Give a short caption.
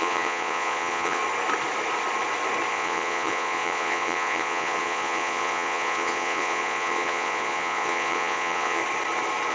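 KitchenAid stand mixer motor running steadily with a whine, its beater working cold butter, flour and water into shortcrust pastry dough.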